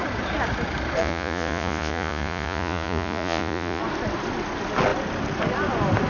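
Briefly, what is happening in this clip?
Steady road traffic noise from cars driving past on a city street, with a few faint clicks.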